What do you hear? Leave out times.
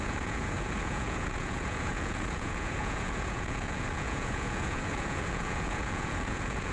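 Light aircraft in flight: steady engine drone mixed with rushing wind on a camera mounted outside the airframe.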